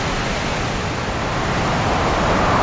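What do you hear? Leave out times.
Steady rush of falling water, a waterfall or fast mountain stream, with no pauses.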